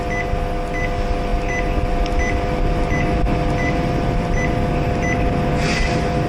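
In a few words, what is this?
printer beeper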